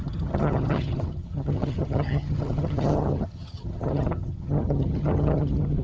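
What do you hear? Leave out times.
Wind buffeting the microphone: a loud, steady low rumble throughout, with faint voices under it.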